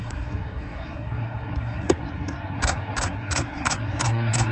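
A steady low engine drone, growing a little louder, with a sharp click about two seconds in and then regular clicks at about three a second.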